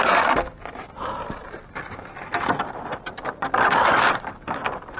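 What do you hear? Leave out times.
Cross-country skis and gear scraping on snow.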